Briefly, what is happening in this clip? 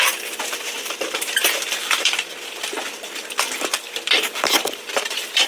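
Small plastic toy horse figures and their tack being handled.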